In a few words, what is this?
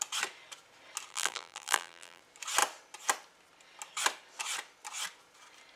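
vegetable peeler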